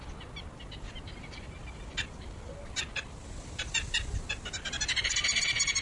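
Southern lapwing calling: scattered sharp notes from about two seconds in that quicken into a loud, rapid chatter near the end, then stop short.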